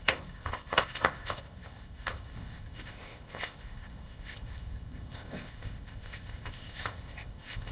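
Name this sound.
hand tools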